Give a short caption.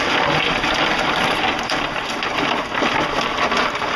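A heavy lathe on a wooden skid being pushed along on PVC pipe rollers over stony dirt: dense crunching and crackling of grit and pebbles under the rollers.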